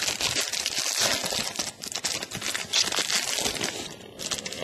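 Trading-card pack wrapper crinkling and tearing as it is opened, an irregular run of crackles that comes and goes.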